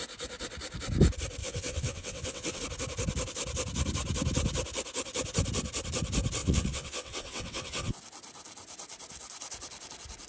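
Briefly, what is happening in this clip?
A fast, continuous rasping as tomatoes are rubbed across a stainless steel box grater into a glass bowl.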